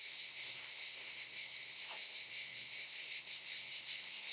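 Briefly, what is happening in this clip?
Steady, high-pitched chorus of insects buzzing without a break.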